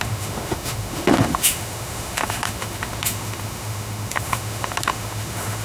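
Scattered small clicks and knocks of bottles and plastic bins being handled, with one duller knock about a second in, over a low steady hum.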